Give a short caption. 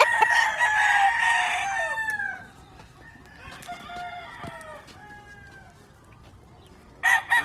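Sweater-line gamecocks crowing.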